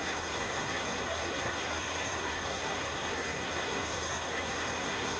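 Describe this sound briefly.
Truck-mounted borewell drilling rig running steadily under air-compressor power while drilling, with compressed air blowing wet cuttings out of the hole; a low engine hum under an even rushing noise, with no change throughout.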